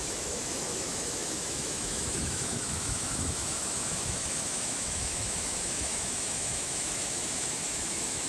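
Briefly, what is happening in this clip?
River water rushing and rippling steadily: a constant hiss of moving water, with uneven low rumbles underneath.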